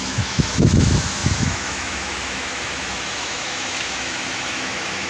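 Steady background hiss, with a short cluster of dull, low thumps about a half to one and a half seconds in.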